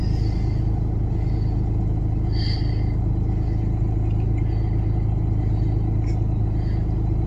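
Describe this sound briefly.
A motor vehicle's engine idling steadily with an even low hum. Faint short high chirps sound over it.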